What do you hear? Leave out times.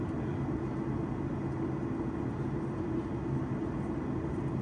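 Steady low drone of engine and airflow noise inside the cabin of a Boeing 737, heard from a window seat beside the engine, with the airliner descending toward landing. The drone holds even throughout, with no change in pitch or level.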